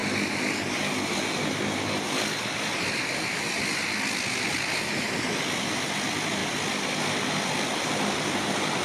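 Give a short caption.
Twin turboprop engines of a De Havilland Canada Dash 8-300 running at low taxi power, a steady propeller drone with a high turbine whine that wavers now and then as the aircraft moves.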